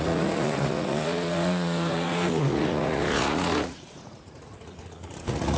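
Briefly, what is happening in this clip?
Drag-racing pickup truck's engine revving at the starting line, its pitch wavering up and down.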